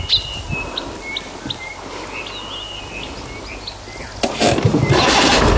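Oxpeckers giving short, scattered chirps and brief whistled calls. About four and a half seconds in, a louder rustling rush of noise takes over for a second and a half.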